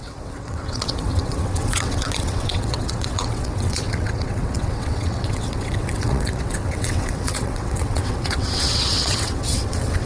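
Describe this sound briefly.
Donovan Pinscher puppy chewing raw meat, with irregular sharp crunching clicks, over a steady low hum.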